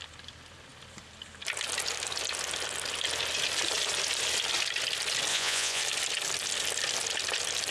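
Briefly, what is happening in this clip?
Oat-coated fish pieces deep-frying in hot oil.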